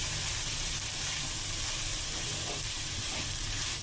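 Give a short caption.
Brinjal masala rice sizzling in a pan on a low flame, with a steady soft hiss.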